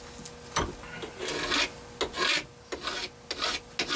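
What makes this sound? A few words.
hand file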